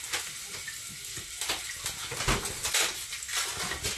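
Scattered clicks and knocks of kitchen utensils against pans and dishes, with a dull knock about two and a half seconds in followed at once by a sharp clack, the loudest sound.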